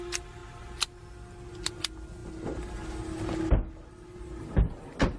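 Sharp metallic clicks of a pistol being handled and its slide racked, over a steady low drone. In the second half come four heavy thumps, and the sound cuts off suddenly at the end.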